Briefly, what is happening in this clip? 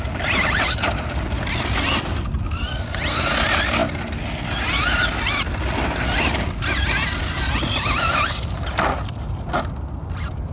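Brushless electric motor and gears of a Traxxas Slash 2WD RC monster truck whining up and down in pitch as the truck is driven over dirt jumps, with several sharp knocks from landings and hits.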